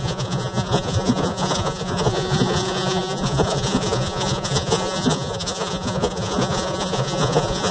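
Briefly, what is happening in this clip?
Heavy rain drumming on a car's roof and windshield, heard from inside the cabin: a dense, steady patter of countless drops.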